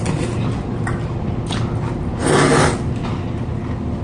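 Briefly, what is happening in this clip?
Cold noodles being eaten with chopsticks.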